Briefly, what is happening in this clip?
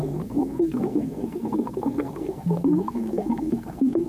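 Muffled underwater sound picked up by a submerged camera: a continuous low burbling and gurgling of moving water with irregular swells, dull and with little treble.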